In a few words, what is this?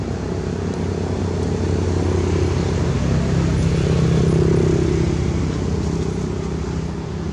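vehicle engine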